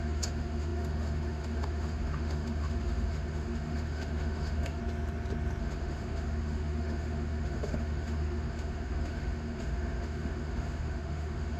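Steady background hum holding several steady tones, with scattered faint clicks and one sharper click about half a second in.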